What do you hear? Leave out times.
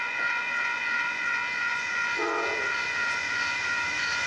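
A railroad crossing bell rings steadily as an Amtrak passenger train of Superliner double-deck cars passes.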